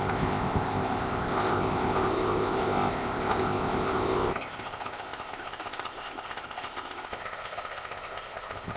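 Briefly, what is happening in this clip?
Engine running steadily.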